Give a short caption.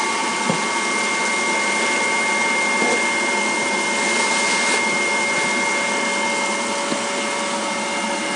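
Steady machine hum with a thin high whine over an even hiss, and a few faint clicks.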